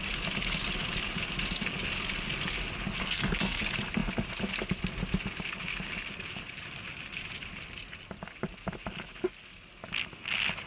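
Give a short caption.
Downhill mountain bike rolling fast over a dry dirt and gravel trail: a continuous gritty crunch of tyres with the bike rattling and clicking over bumps, and wind rumble on the helmet-mounted microphone.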